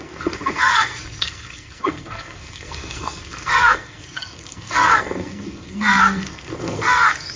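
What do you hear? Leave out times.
Farmyard animals calling.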